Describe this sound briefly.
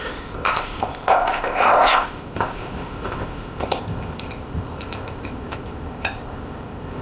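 Dishes and cutlery being handled.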